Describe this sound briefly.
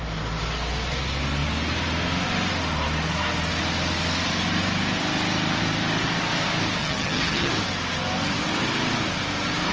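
Mitsubishi Shogun Sport 2.5 TD's four-cylinder turbodiesel working in the mud, its revs rising and falling again and again as the street-tyred wheels struggle for grip in deep ruts, over a constant hiss of tyre and mud noise.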